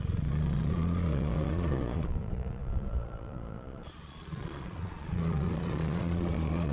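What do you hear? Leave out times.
KTM Duke 250's single-cylinder engine under way, revving up and easing off several times as the bike accelerates and slows through traffic.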